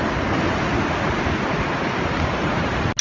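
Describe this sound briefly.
Steady street noise with traffic.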